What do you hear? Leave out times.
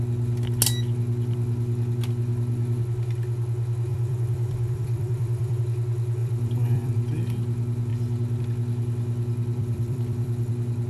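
Steady low machine hum.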